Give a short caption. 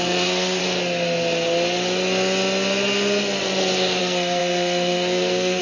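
Snowmobile engine running under way, its pitch rising and falling as the throttle is worked.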